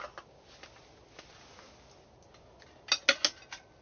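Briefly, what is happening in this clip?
Metal spoon clinking and scraping against an enamel bowl while scooping up stew.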